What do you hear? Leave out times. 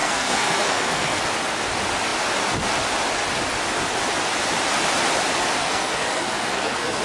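Steady rushing of wind on the microphone over surf washing in shallow sea water.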